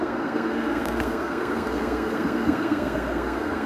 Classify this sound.
Sound effects > Vehicles